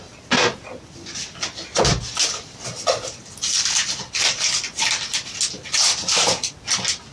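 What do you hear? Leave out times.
Pot of lazy vareniki (curd dumplings) at a rolling boil, the starchy water foaming up close to boiling over.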